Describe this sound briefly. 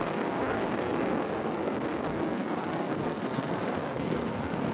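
Strong mistral wind buffeting the microphone on a ferry's open deck, over the steady rush of white water churned up along the hull and in the wake in a rough sea.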